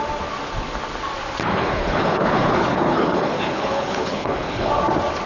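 Aerial firework shells bursting at a distance over a lake: two sharp bangs, about one and a half seconds in and again near four and a half seconds, over a low rumble.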